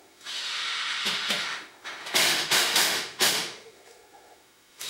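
Cordless drill-driver running into a wooden frame: one steady run of about a second and a half, then three short, louder bursts. It starts again near the end.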